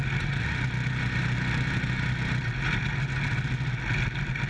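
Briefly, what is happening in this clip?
Dirt-track micro stock race car's engine running at a loud, steady pitch on the track, heard from inside the cockpit.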